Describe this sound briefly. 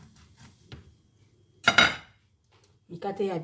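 Metal cutlery clinking against ceramic plates: a handful of separate sharp clinks with softer taps between them.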